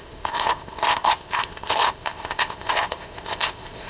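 Irregular light clicks and taps of objects being handled and the camera being moved, with two sharper clicks, one about two seconds in and one near the end.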